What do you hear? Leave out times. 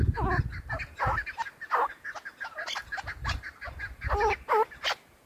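Chukar partridges calling: a long run of short, repeated notes.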